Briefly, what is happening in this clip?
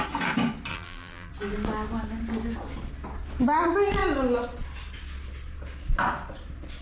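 Steel dishes and spoons clinking now and then, with a few sharp clicks, under voices talking and calling out.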